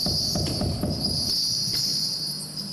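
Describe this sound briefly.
Small bells jingling continuously as dance accompaniment.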